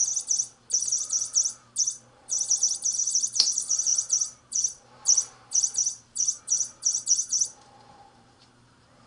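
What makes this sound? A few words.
cat toy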